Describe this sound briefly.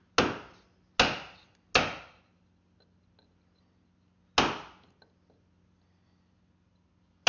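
Small leather mallet tapping a steel caulking iron, setting caulking cotton into the plank seam of a wooden boat hull. Four sharp taps, a pause with a single tap.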